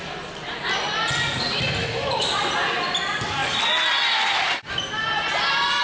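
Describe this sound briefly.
Live volleyball rally in an echoing gym: girls' voices calling and shouting over the play, with the thud of the ball being struck and passed.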